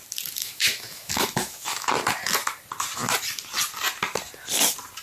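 Soft, irregular rustling, scraping and clicks from a phone being handled close to its microphone.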